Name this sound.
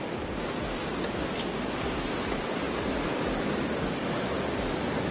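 ocean waves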